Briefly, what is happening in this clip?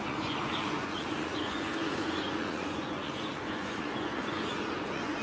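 Steady waterside drone and hiss with a constant low hum, over which small birds chirp now and then.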